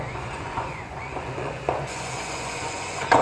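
Cordless drill boring through the sheet-steel wall of a welded water tray, its motor pitch rising and falling with the trigger as the bit works into the metal. A few sharp knocks are heard, the loudest near the end.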